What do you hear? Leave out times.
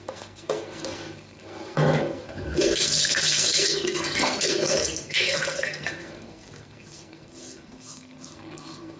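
Wet shave at a bathroom sink: hands and water splashing.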